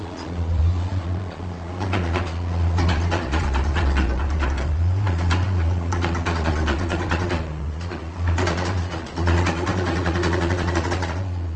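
Compact wheel loader's diesel engine running with a steady low drone, overlaid by dense rattling and clanking from the loader and its grapple fork as it spreads straw bedding.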